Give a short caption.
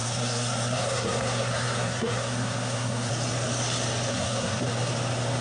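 Spoonfuls of salt-cod fritter batter deep-frying in oil at about 350 °F, a steady sizzle. A few light knocks of the metal spoon come through it.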